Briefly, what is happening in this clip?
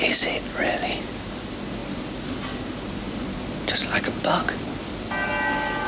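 A man whispering to himself in two short breathy bursts.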